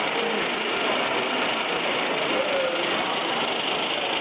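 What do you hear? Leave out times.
Radio-controlled scale model trucks running: a steady small-motor whir, mixed with the general hubbub of a busy exhibition hall.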